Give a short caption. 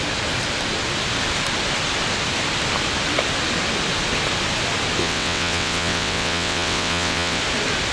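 Campfire of dry twigs and branches catching in a fire grate: a steady hiss with a few sharp crackles.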